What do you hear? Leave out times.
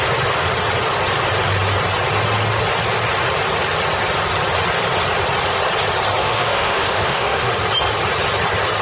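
Steady splashing of a small rock waterfall mixed with the low hum of cars idling and moving in traffic at a busy intersection.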